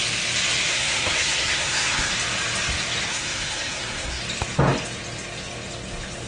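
White wine sizzling in a hot stainless pan of beef fat and butter, the hiss slowly dying away as it deglazes the pan. One sharp knock about four and a half seconds in.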